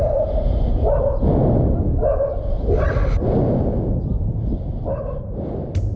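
Guard dogs barking repeatedly, a short bark or two about every second, over a steady low rumble. A few sharp clicks come near the end.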